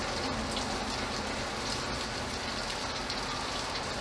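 Steady rain falling, with water dripping off the edge of a roof.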